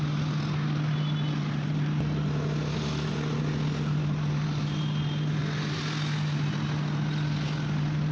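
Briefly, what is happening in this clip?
Steady machine drone at one unchanging low pitch, over a bed of noise.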